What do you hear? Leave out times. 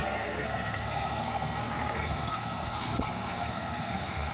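Farm tractor engine running steadily, with a few knocks.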